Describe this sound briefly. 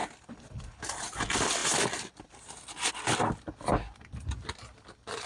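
Plastic poly mailer bag crinkling and tearing as it is cut and pulled open by hand with scissors, in irregular bursts mixed with sharp clicks and light knocks on the desk.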